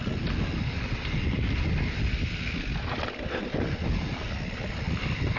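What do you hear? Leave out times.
Mountain bike riding fast on dirt singletrack: the tyres rumble over the ground and wind buffets the camera microphone, with a few knocks and rattles from the bike over bumps.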